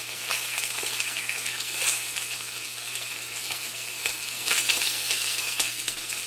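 A steady crackling hiss, like sizzling or record-crackle static, with many small scattered clicks over a faint steady low hum. It cuts off abruptly at the very end.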